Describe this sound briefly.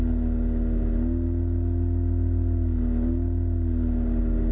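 Yamaha outboard motor on a small RIB, running steadily at speed.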